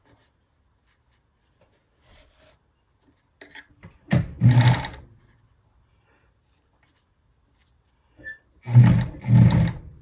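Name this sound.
sewing machine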